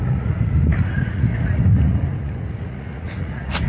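Low, uneven outdoor rumble, with a few faint clicks about a second in and again near the end.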